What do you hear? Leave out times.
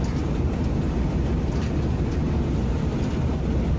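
Combine harvester running while cutting crop, its engine and header machinery making a loud, steady drone without a break, with scattered sharp ticks over it.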